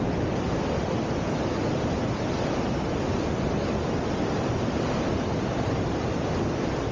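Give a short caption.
Steady roar of rushing water.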